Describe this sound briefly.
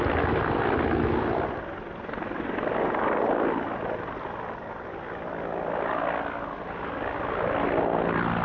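Firefighting helicopters' turbine and rotor noise.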